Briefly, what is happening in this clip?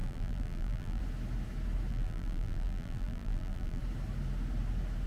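2009 Chevy Silverado 1500 idling, heard from inside the cab as a steady low rumble.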